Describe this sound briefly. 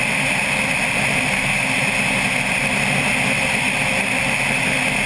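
Single-engine propeller floatplane in cruise flight: a steady drone of the engine and spinning propeller, heard from a camera mounted outside the cabin.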